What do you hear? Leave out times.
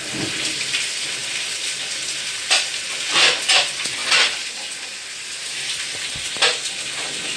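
Front-loading washing machine in its wash cycle, the drum tumbling wet laundry: a steady sloshing hiss of water with short, louder splashes and clatter several times.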